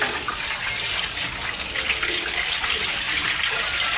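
Water pouring steadily out of a stainless steel bowl of mami egg noodles and splashing into a stainless steel sink as the noodles are rinsed.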